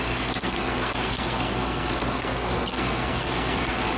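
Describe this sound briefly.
Water pouring in a steady stream from a dispenser spout into a plastic tumbler of espresso and ice, over a steady low machine hum.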